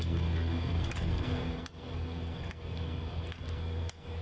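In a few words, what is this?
egg cracking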